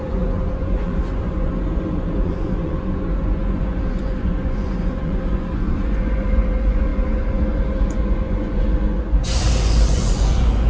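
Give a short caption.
Steady low hum of a railway sleeper coach heard from inside the compartment, with a faint constant tone.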